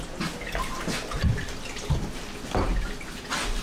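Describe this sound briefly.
Water running from a kitchen tap into a sink, with a few knocks and clatters of things being handled in it.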